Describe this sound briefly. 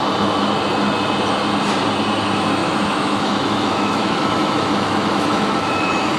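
Radio-controlled New Holland wheeled excavator working its hydraulic grapple, its pump running steadily under a dense, unbroken background din.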